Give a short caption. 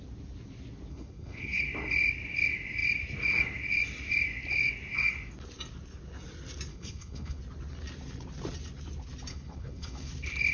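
Guinea pigs chewing dried vegetables and hay: a scatter of small crunching clicks.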